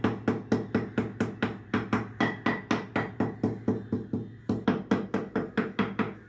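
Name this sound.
tile tamping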